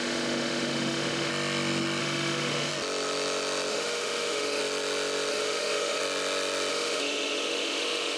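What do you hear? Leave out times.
A cordless jigsaw cutting a circular hole through tongue-and-groove timber boards.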